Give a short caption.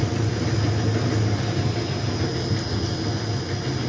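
Fishing net shredder running under load, its rotary cutters chewing nylon net.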